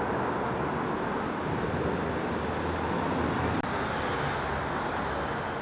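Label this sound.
urban ambience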